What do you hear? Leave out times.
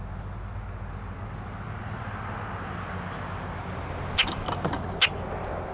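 A steady low hum with a swell of rushing noise like a passing vehicle.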